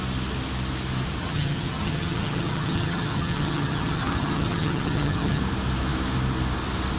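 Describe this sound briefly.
Evinrude 115 hp outboard motor running steadily at about half throttle under way, with wind and water noise.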